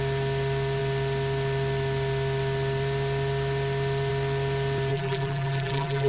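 Steady low electrical hum with a few faint higher steady tones over even hiss: the background noise of an old film soundtrack, with no other sound.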